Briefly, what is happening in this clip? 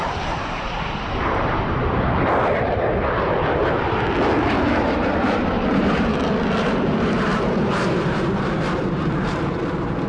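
Blue Angels F/A-18 Hornet's twin turbofan engines passing low overhead.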